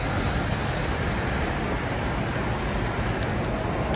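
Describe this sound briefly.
Steady low rushing outdoor background of running creek water and road traffic, easing slightly.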